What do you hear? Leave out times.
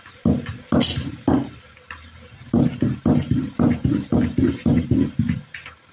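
Wooden rolling pin rolled back and forth over a ball of bread dough on a smooth tabletop.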